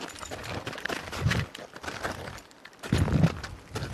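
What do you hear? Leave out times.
Crampon-shod boots crunching into firm snow, step after step at an uneven pace, with a few heavier thumping footfalls.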